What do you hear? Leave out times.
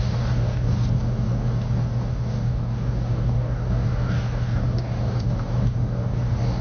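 A steady low hum with no speech, with a few faint ticks over it.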